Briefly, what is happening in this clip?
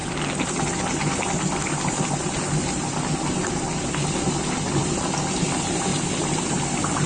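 A disc of bhatura dough deep-frying in hot oil: the oil sizzles and bubbles.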